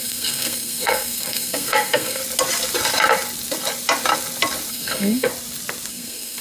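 Julienned carrots being stir-fried in oil in a nonstick frying pan, sizzling lightly as they are tossed with tongs. The tongs click against the pan at irregular moments, less often near the end.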